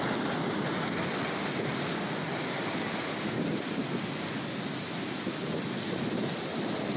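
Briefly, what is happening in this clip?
Strong wind buffeting the microphone in uneven gusts, over the steady wash of surf on the beach.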